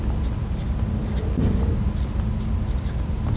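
Marker pen writing on a glass lightboard: a quick run of short strokes and taps as letters are drawn.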